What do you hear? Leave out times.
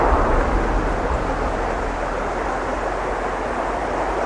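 Fast-flowing river in flood after heavy rain, its brown water rushing and churning through trees: a steady rushing noise that swells a little.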